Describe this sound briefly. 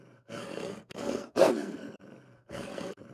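Wolf growling in a string of about eight short growls with brief gaps between them.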